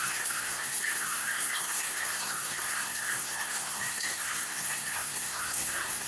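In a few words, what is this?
rain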